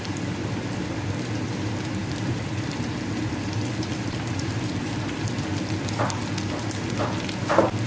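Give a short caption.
Chopped onion and roasted carrots sizzling steadily in hot oil in a saucepan while being stirred, with scattered light taps and clicks against the pan.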